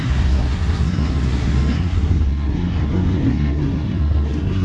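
Diesel-electric freight locomotives passing close by: a loud, steady low engine rumble mixed with rolling wheel-on-rail noise.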